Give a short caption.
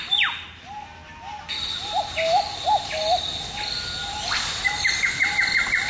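Rainforest birds calling over a steady high insect drone.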